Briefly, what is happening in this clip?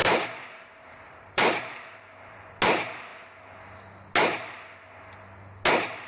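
Seven .22 Short rounds fired from an Iver Johnson Safety Automatic 3rd Model, a double-action break-top revolver.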